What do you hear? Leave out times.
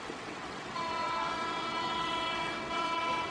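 Electric locomotive horn sounding a multi-note chord.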